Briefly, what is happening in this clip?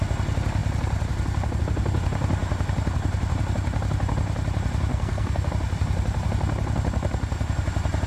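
RAF Boeing Chinook tandem-rotor helicopter hovering low under an underslung load. Its twin rotors thrum steadily under a high, steady turbine whine.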